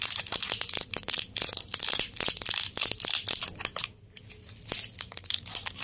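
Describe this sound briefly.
Shiny plastic candy wrappers crinkling and tearing as fingers handle and open them, in dense runs of crackling with short pauses between.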